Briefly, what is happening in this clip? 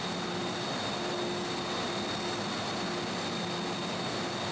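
MTR M-Train electric multiple unit approaching through the tunnel and running in to the station platform: a steady rumble with a low hum that drops out and returns several times.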